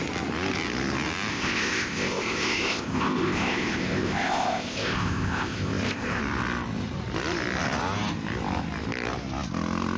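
Several motocross dirt bikes racing around the track, their engines revving up and down in overlapping rising and falling whines as the riders take the jumps.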